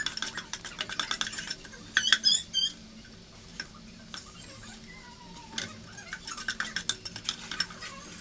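Wooden spatula stirring and scraping around a nonstick pot of coconut oil, salt and cardamom pods, knocking against the pan in quick strokes. It comes in two runs of stirring, the second starting about five and a half seconds in, with a few short squeaks about two seconds in.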